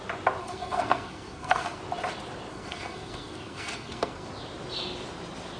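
Light plastic knocks and clicks as the oil filler cap is handled and fitted back onto the valve cover after topping up the engine oil. A cluster of clicks comes between a half and two and a half seconds in, and two more come about four seconds in.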